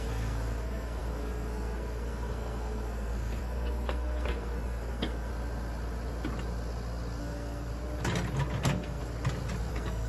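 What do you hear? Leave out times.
Komatsu compact crawler excavator's diesel engine running steadily while it digs, with clusters of clanks and scraping from the bucket working through soil and rubble several times.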